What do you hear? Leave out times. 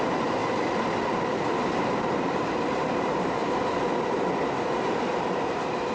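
New York subway train (R160-type cars) running through an underground station.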